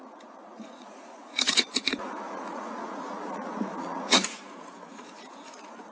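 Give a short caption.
.22 Airmaks Krait L air rifle.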